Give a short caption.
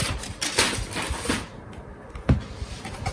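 Protective paper sleeve rustling and crinkling as it is unfolded from around a laptop, with scattered taps and knocks of the laptop and box being handled.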